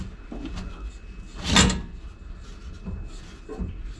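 Rubbing and light knocks of a bucket being held and shifted under a pipe's drain valve, with one loud, brief knock about two seconds in.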